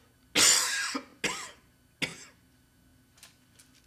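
A man coughing three times in quick succession, the first cough the longest and loudest.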